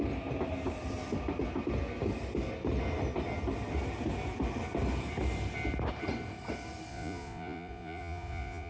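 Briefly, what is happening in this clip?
Nankai 9000 series electric train pulling into a station: wheels clacking steadily over the rail joints, loudest as it draws alongside, with a motor whine falling in pitch as it brakes to a stop.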